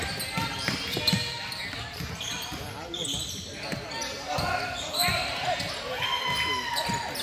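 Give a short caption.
Basketball being dribbled and bouncing on a hardwood court, mixed with players' and spectators' voices, echoing in a large gym.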